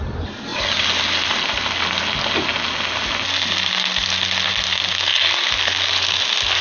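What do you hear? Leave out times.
Chicken breasts frying in a pan, a steady sizzle with dense crackling spatter, turned over with a silicone spatula.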